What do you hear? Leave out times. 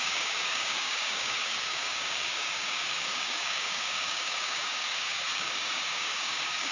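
Transformer water spray fire-protection system discharging: many spray nozzles on the pipework around the transformer giving a loud, steady hiss of water mist.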